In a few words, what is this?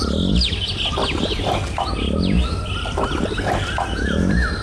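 cow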